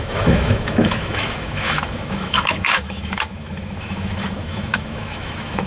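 Fabric rustling as hunting clothing and a face mask are adjusted, then a quick run of sharp clicks and taps from handled gear about two and a half seconds in, over a faint steady low hum.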